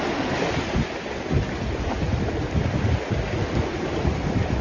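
Shallow beach surf washing and splashing, with gusts of wind buffeting the microphone.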